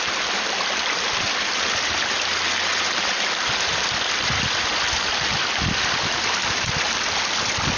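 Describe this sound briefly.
Water of a pondless waterfall splashing and trickling over stones in a steady rush.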